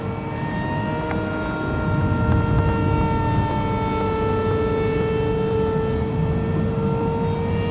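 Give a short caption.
Radio-controlled model aircraft flying high overhead: the steady whine of its motor and propeller, its pitch drifting slightly up and down as it flies.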